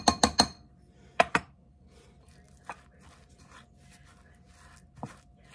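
Metal measuring spoon tapped about five times in quick succession against a glass mixing bowl, with a ringing click each time, to knock off applesauce, then twice more. After that a silicone spatula stirs and scrapes a crumbly oatmeal cookie dough in the bowl, with an occasional knock against the glass.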